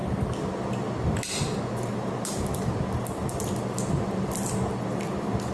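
Sunflower seeds being cracked and shelled: small sharp cracks scattered irregularly, one stronger one about one and a half seconds in, over a steady low hum.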